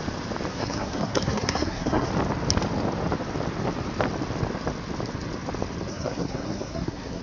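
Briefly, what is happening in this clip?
Wind rushing over the microphone of a bike-mounted camera while riding, over a steady road rumble.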